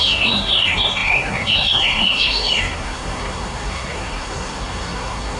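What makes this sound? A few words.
songbird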